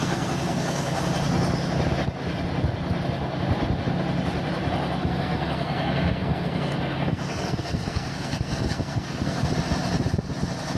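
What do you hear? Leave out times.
Indian Railways express train running at speed, heard from inside the coach: a loud, steady rumble of wheels on the track with a constant noise over it.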